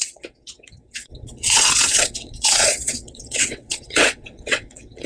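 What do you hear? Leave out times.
Close-miked biting and chewing of crispy breaded fried shrimp: a few loud crunching bites, with steady crackly chewing between them.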